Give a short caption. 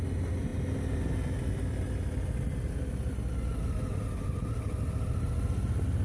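Vehicle engine running steadily while driving.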